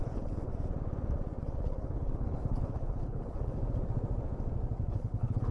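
Motorcycle engine running while under way, a rapid, even pulsing; about five seconds in, a steadier, deeper engine note comes in.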